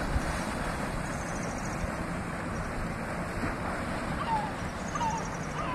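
Seaside cliff-top ambience: a steady wash of wind and sea. Over it, a short high pulsed trill repeats every few seconds, and from about halfway a bird gives a quick series of short falling chirps.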